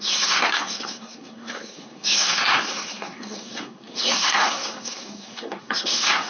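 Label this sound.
book pages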